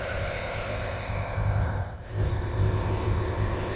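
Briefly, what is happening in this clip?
Saito FG-33R3 33cc three-cylinder radial gasoline engine on an RC Stearman biplane, running in flight.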